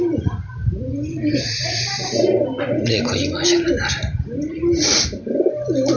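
Domestic pigeons cooing repeatedly, each coo a low rise-and-fall call, coming about once a second. There is a short hiss about two seconds in and a sharp click near the end.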